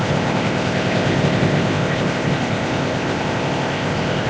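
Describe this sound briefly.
City bus heard from inside the cabin.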